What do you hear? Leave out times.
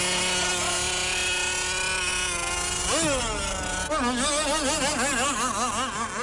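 Radio-controlled racing boat's motor giving a high, buzzing whine.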